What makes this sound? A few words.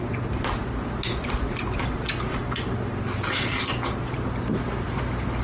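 chewing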